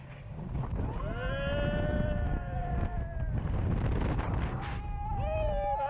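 Roller coaster riders screaming over the rush of wind and the rumble of the ride. One long, held scream starts about a second in, and a second one, with another voice joining, starts about five seconds in.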